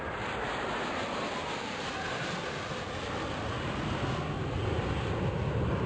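Jet noise from Blue Angels F/A-18 Hornets flying past in formation: a loud, steady rush with a faint whine that falls slowly in pitch as they pass.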